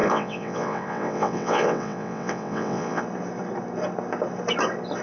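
Cardboard box and packaging being handled as it is opened: a few short rustles and knocks, the loudest about one and a half seconds in.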